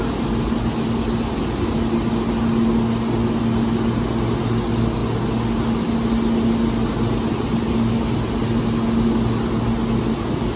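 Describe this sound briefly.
Hankyu 8300 series electric train standing at a station platform, its onboard equipment giving a steady drone with a low, even hum.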